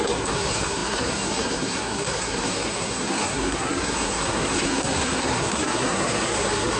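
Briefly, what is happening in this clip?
Steady machinery noise of an HDPE double-wall corrugated pipe extrusion line running, with a few faint ticks.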